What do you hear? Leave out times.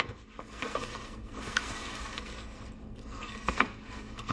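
Kitchen handling sounds around a stainless steel pot: scattered knocks and clicks as vegetables and glass noodles go in.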